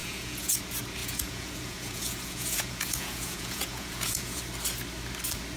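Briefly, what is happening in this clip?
Scattered short clicks and light rustles of trading cards and their packaging being handled, over a steady low hum.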